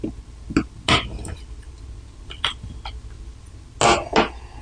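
Sharp clicks and taps of a tool and small parts against an opened smartphone's frame and circuit board during disassembly, about eight in all, the loudest just after a second in and a close pair about four seconds in.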